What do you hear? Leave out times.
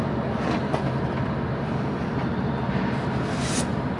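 Steady low background rumble.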